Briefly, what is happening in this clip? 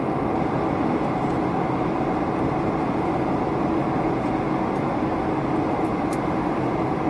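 Steady cabin noise of a jet airliner on descent, heard from inside the cabin: an even rushing of engines and airflow that holds level throughout.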